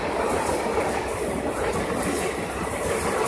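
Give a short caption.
Passenger coaches of an Indian Railways express rolling past, their wheels clattering over the rail joints in a steady rush of noise.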